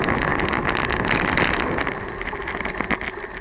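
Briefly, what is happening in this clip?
Bicycle being ridden.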